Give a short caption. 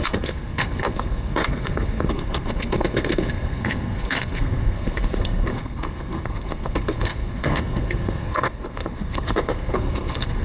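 Small screwdriver unscrewing screws from the plastic underside of a cheap robot vacuum, with irregular clicks and short scrapes of the tool and the handled plastic shell.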